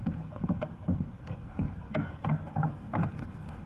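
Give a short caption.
Irregular clicks and knocks of a replacement power-seat motor being handled and fitted into the seat frame by hand.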